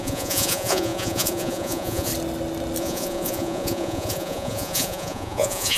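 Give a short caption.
A few light taps as garlic cloves are set down on a griddle.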